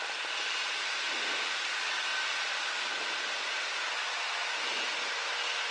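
Cessna 172's piston engine and propeller running steadily at full takeoff power during the takeoff roll, heard inside the cabin.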